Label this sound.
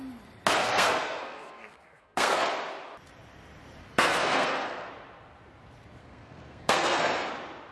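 handgun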